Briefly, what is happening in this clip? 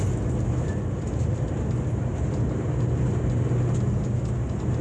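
Steady rumble of a VIA Rail passenger train running at speed, heard inside the coach: wheels on rail with a low, even drone.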